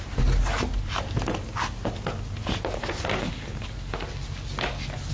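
Poodle puppies moving about on a concrete floor: scattered small clicks and scuffs of paws and claws, with a louder bump about half a second in, over a steady low hum.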